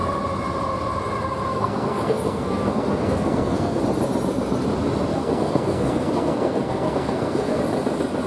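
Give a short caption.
Nathan K5HL five-chime air horn on a BNSF freight's lead locomotive, sounding long blasts that grow louder as the train approaches.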